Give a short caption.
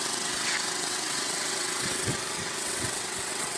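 Small engine running steadily with a fast, even beat.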